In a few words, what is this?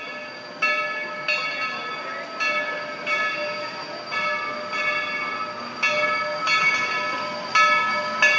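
steam locomotive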